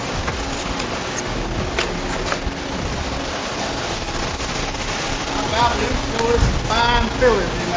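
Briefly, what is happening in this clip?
Shop background noise with a few sharp metallic clicks and knocks, as steel parts are handled and fitted under the car.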